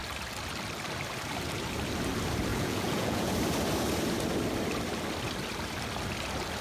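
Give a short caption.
Lake waves breaking and washing in over a rocky, pebbled shore.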